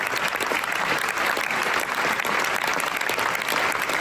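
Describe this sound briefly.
Theatre audience applauding steadily, a dense continuous clapping of many hands.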